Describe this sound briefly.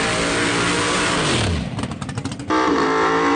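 Drag-racing V8 engines at full throttle: revving hard with repeated pitch steps from gear changes, a stretch of broad rushing noise and a long falling tone as one runs off.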